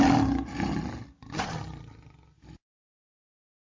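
Lion roaring: two long roars, the first the louder, then the sound cuts off a little under three seconds in.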